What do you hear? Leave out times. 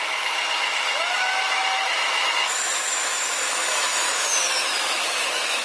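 Steady rush of wind and sea water around a fishing boat under way.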